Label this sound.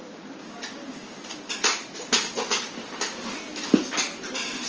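needle on glass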